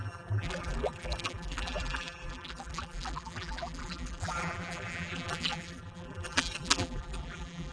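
Water trickling and dripping off a landing net and fish lifted from the water while the fish is handled, with scattered small clicks and knocks. Two sharper clicks come near the end, over a low steady hum.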